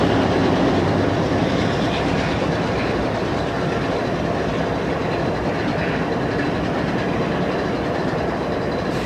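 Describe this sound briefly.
Double-stack container freight train rolling past, its wheels running over the rails, with a faint high steady ring from the wheels.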